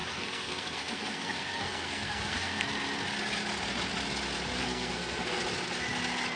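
Water gushing from a large pipe into a truck's water tank as it fills, over the steady hum of an idling engine.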